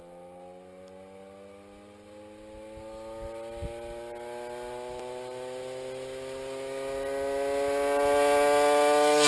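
Small engine of a gas-powered stand-up scooter approaching at speed: a steady buzz that grows much louder and slowly rises in pitch, then drops sharply in pitch near the end as the scooter passes by.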